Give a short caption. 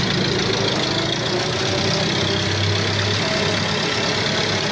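An old farm tractor's engine running steadily under way, heard from the driver's seat, with a low, even hum.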